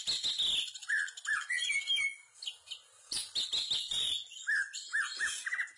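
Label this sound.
leafbird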